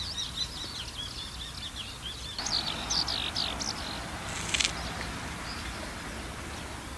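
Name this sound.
bird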